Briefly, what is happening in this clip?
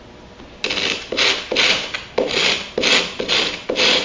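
The rough sawn end of a wooden strip being rubbed by hand on a flat sheet of sandpaper to smooth it.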